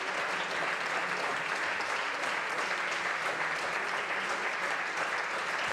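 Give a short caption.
Steady applause from a large seated audience, a dense even clapping.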